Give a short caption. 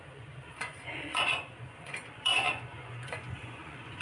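Metal spoon clinking and scraping against an appe pan and a steel plate as cooked besan dumplings are lifted out one at a time.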